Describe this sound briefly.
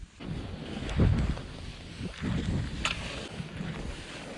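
Skis hissing and scraping through snow on a downhill run, with wind buffeting the microphone and a few sharp knocks.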